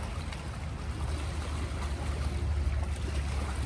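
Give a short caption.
Steady rushing ambient noise with a low rumble, with no clear tones or rhythm.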